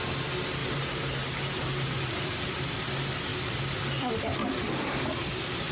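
Ground meat and eggs sizzling steadily in a frying pan, over a low steady hum. A sharp knock sounds about four and a half seconds in and another near the end, as an egg is rapped on the pan's edge to crack it.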